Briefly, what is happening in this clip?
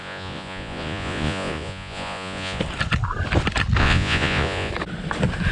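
Skis scraping and hissing over packed snow, with wind buffeting the helmet camera's microphone in a heavy rumble.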